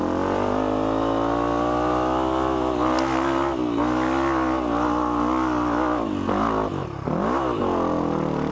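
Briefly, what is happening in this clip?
Honda CRF250F single-cylinder four-stroke trail bike engine under throttle while riding a dirt trail and climbing a steep dirt slope.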